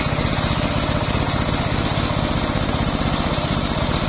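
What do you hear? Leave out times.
Engine-driven homemade table circular saw ripping a mahogany log lengthwise. The engine runs steadily under load, and a high cutting whine from the blade rises and drops away several times as the wood is fed through.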